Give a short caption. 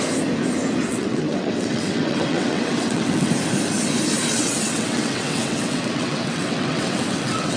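Double-stack intermodal freight train rolling past: the steady rumble and rattle of its container cars' wheels on the rails.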